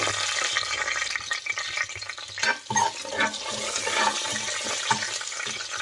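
Whole spices sizzling in hot oil in an aluminium pressure cooker: a steady frying hiss, with a couple of sharp crackles about two and a half seconds in.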